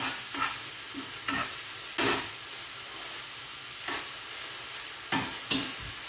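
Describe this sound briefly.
Eggplant and ground chicken frying in a pan with a steady sizzle, while a cooking utensil stirs and knocks against the pan in quick clicks.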